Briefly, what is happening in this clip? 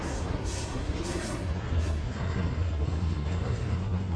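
CSX intermodal freight train of double-stacked container well cars rolling past close by: a steady heavy rumble of steel wheels on rail, with brief high-pitched wheel squeals now and then.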